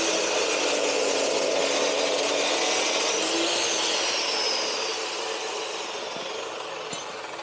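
Abrasive cut-off saw (chop saw) cutting through steel, a loud grinding over the steady hum of the motor. About three seconds in, the motor's note drops and the sound slowly fades as the disc winds down.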